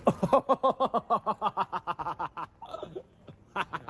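A man laughing hard, a rapid run of "ha-ha" pulses for a couple of seconds, then a short second burst of laughter near the end.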